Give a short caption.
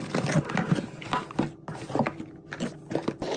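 Cardboard boxes being handled and unpacked.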